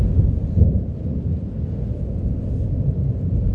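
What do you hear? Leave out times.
Mount Etna's lava fountain erupting.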